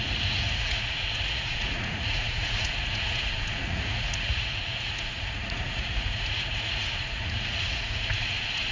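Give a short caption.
Skis sliding over snow in a steady hissing scrape, with wind buffeting the microphone.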